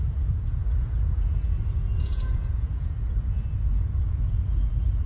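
Wind buffeting a phone microphone outdoors, a steady fluttering low rumble. A brief high-pitched hiss or chirp comes about two seconds in and again at the very end.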